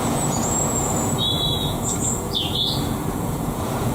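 A bird singing faintly: a few high, thin whistled notes, then a quick swooping phrase about two and a half seconds in, over low steady background noise.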